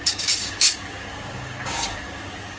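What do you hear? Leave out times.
Kitchen sounds over a steady low hum: several sharp metal clicks and taps as a slotted steel spatula and utensils knock against a steel pot of pasta boiling on a gas stove.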